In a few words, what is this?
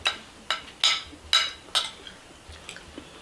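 cutlery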